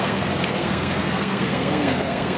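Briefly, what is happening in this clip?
Nissan Patrol 4WD driving through a shallow creek crossing: a steady, loud rush and splash of water thrown up by the front wheel, with the engine's low hum underneath.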